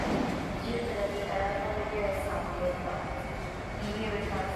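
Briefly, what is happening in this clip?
Indistinct voices and chatter in a large terminal hall over a steady low background hum.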